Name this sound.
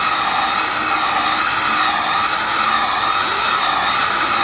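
heat gun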